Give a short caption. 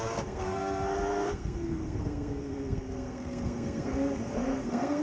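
Mod Lite dirt-track race car's engine heard from inside the cockpit at racing speed, its pitch rising and falling with the throttle. It holds high on the straight.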